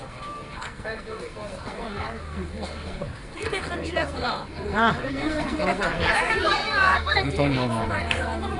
Guangqi Road, Shanghai - Walking through the night market
Walking in the street market, Binaural recording, Zoom H6+ Soundman OKM II